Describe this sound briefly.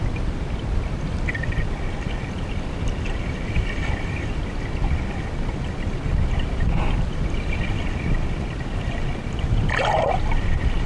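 Muffled water noise recorded underwater: faint steady sloshing and trickling of water moving around the camera.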